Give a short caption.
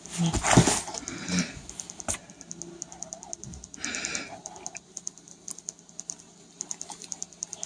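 A puppy gently mouthing and nibbling a person's hand while shifting in bedding: irregular soft clicks, scuffs and rustling with a few louder knocks.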